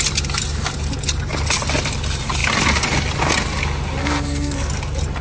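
Low steady hum of a parked car's idling engine, with scattered crinkles and clicks from food wrappers being handled and food being eaten.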